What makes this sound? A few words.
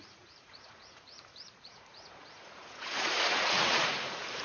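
waves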